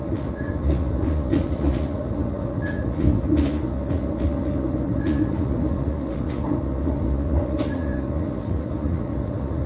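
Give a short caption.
Cab interior of a Bombardier Twindexx double-decker electric train: a steady low rumble and hum, with scattered sharp clicks at irregular intervals.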